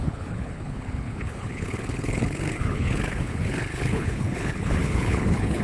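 Quad bike (ATV) engine running steadily as the ATV rides along.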